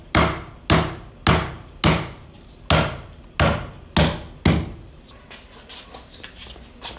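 Wood-on-wood knocks: a wooden block struck down onto the end grain of a log table leg, driving the log rail joints home. Eight loud, sharp blows at an uneven pace of about two a second, stopping about five seconds in, with only faint small knocks after.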